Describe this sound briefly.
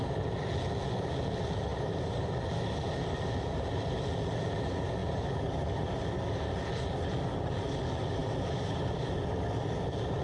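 Waste oil burner running steadily at full fire: a loud, even rush of flame and blower air that does not change, with a large pan of water above it at a rolling boil.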